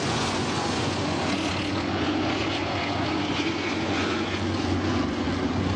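Several sportsman race car engines running at speed around the oval, a loud, steady engine noise with no distinct crash impact standing out.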